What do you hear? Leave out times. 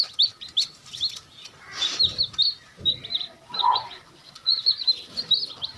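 Day-old Aseel chicks peeping constantly in many short, high chirps, with a few lower calls from the broody hen. Light rustles and clicks of straw as a hand moves among the chicks.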